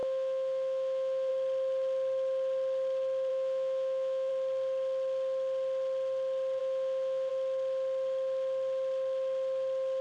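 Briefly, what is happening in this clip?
A steady 528 Hz 'solfeggio' healing tone, a pure hum held unchanged at one pitch, with a fainter overtone an octave above.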